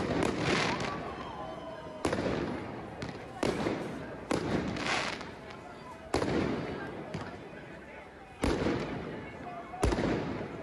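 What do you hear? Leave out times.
Aerial fireworks bursting overhead.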